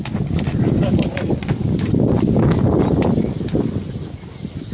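Pony cantering on a sand arena: dull hoofbeats with sharper clicks, loudest in the middle of the stretch.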